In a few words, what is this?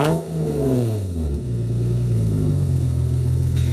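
car exhaust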